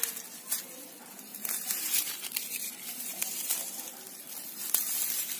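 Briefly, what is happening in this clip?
Leafy stems and leaves rustling and snapping as culantro is plucked by hand from a garden bed, an uneven scatter of small sharp cracks and crinkles.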